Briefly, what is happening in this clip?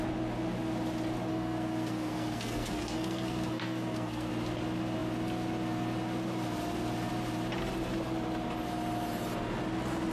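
An engine running steadily at a nearly constant speed, loud and even, with only small shifts in pitch.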